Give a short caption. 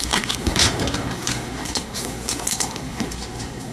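Baseball trading cards being handled and flipped through by hand.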